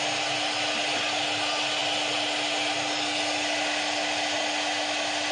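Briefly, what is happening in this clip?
Three-head CNC router's spindles running with a steady whine.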